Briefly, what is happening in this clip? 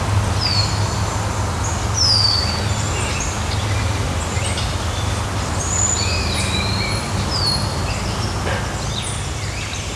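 Wild birds chirping and calling, many short, mostly downward-sweeping chirps and whistled notes scattered throughout, over a steady low hum.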